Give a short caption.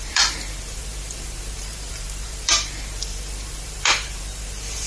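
Metal spoon clicking against a nonstick frying pan while stirring diced tomatoes.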